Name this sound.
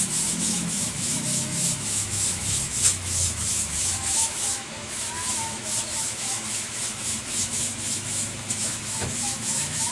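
floor wiping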